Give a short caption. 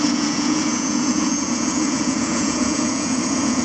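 Turbine helicopter running up on the pad.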